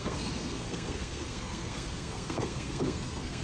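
Steady outdoor background noise with a few short, soft knocks, two of them close together about two and a half seconds in.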